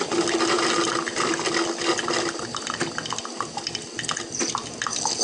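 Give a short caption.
Tassimo pod coffee machine dispensing the last of an espresso shot into a cup.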